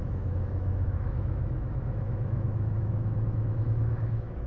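Truck's diesel engine running, heard from inside the cab: a steady low drone over a rumble, easing slightly about four seconds in.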